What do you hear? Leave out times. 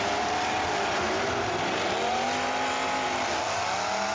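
Several demolition derby trucks' engines revving hard, their pitch climbing and falling again and again over steady loud noise.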